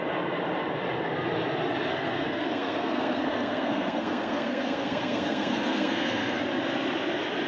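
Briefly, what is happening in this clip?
Airbus A380 on final approach, its four Rolls-Royce Trent 900 turbofans running at approach power in a steady jet roar that grows steadily louder as the airliner comes closer, with faint engine whine tones that bend in pitch as it passes.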